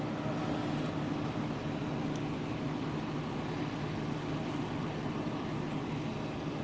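Steady machinery hum with a constant low-pitched drone, the running equipment of an airport apron.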